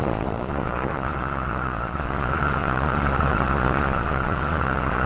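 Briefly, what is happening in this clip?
Yamaha Virago XV1100's air-cooled V-twin engine running on the move, with wind buffeting the microphone.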